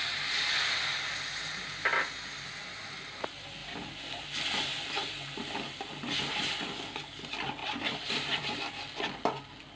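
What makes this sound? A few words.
wok frying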